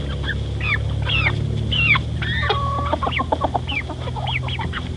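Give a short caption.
Chickens calling.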